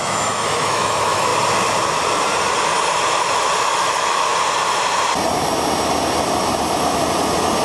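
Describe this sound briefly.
Homemade kerosene-fired turboshaft engine burner running flat out.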